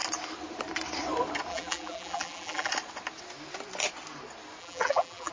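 Light clicks and taps of a small cover plate and its fixings being handled and worked off the circuitry of a Radiac Survey Meter No 2. There is a sharper click about four seconds in and a short rattle of clicks a second later.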